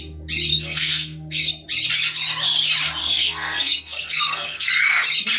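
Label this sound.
cockatoo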